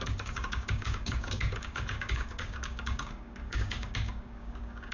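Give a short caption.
Typing on a computer keyboard.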